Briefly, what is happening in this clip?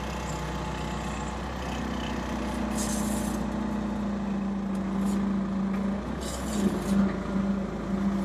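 Skid steer loader engine running steadily.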